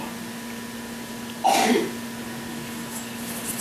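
A single short cough about one and a half seconds in, over a faint steady hum. A few faint light clicks near the end as gloved fingers turn a silver dollar over.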